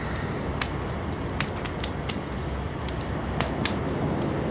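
Steady low background rumble, with scattered faint crackles and clicks at irregular moments.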